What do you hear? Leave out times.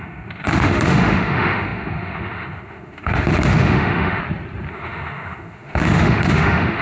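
Aerial fireworks shells bursting one after another, each a sudden bang with a long rolling echo.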